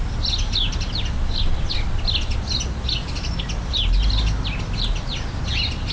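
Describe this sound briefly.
Small birds chirping rapidly and repeatedly in the background, with a few sharp clicks and knocks from hand work over a steady low rumble.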